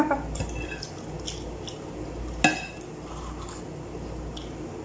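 Eating sounds: fingers pulling apart sauce-coated goat trotters and tearing flatbread over a glass dish, with a few short wet clicks near the start and one sharper knock about two and a half seconds in.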